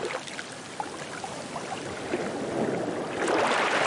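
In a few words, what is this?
waves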